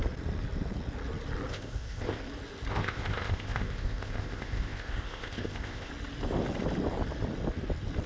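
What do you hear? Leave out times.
Wind rushing over the microphone of a camera mounted on a descending mountain bike, with the tyres rolling and rattling over a dusty dirt trail. The rumble is steady and dense with small knocks.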